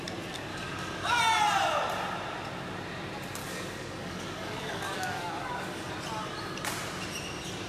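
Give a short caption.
Badminton play in a sports hall: scattered sharp hits over a steady hall hum and background voices.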